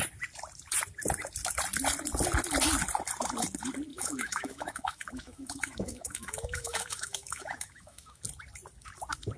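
Young ducks calling with low, wavering quacks as they dabble through shallow muddy water, among scattered rustles and splashes.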